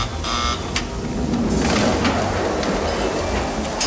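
Water-survival training cockpit rig running on its rail above a pool. Mechanical rattling with a sharp click about a second in, then a dense rushing noise from about two seconds in.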